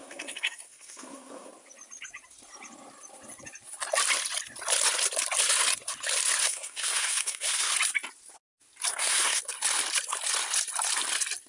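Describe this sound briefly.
Liquid being poured from a plastic scoop and splashing into a plastic bucket, in two long pours that each stop suddenly.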